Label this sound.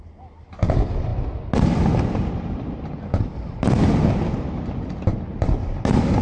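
fireworks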